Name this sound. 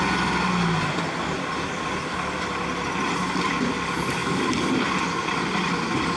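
garbage truck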